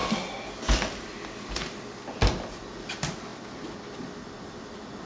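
A few separate knocks and thumps in a small room, the loudest about two and a half seconds in, over a steady faint hiss.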